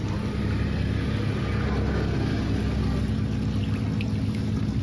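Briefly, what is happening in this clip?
Water pouring and trickling steadily, with a steady low hum underneath.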